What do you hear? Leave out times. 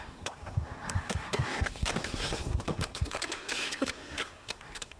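Skateboard wheels rolling on concrete under a fishing rod used as the deck, with many sharp clacks and knocks throughout as the trucks and rod hit the concrete.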